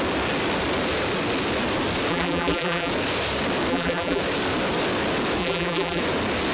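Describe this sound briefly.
Continuous barrage of fireworks going off together, crackling gold bursts so loud and dense that the sound overloads the phone's microphone into a steady, distorted roar with no separate bangs.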